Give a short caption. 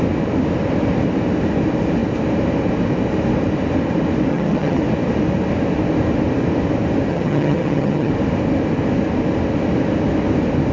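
Steady cabin noise inside an airliner on final approach: an even, continuous rumble with a few faint steady tones above it.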